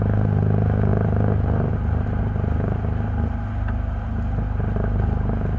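A steady low motor hum running at an even pitch.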